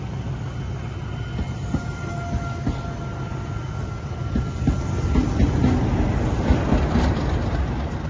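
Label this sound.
diesel locomotive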